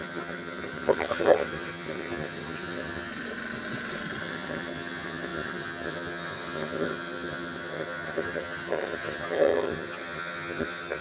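Muffled underwater ambience picked up by a camera in its waterproof housing: a steady hiss of water, broken by a few short knocks and clicks, the loudest about one and a half seconds in and around nine and a half seconds in.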